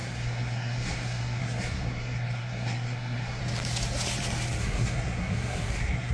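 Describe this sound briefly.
English springer spaniel puppies whimpering and squealing in short high cries.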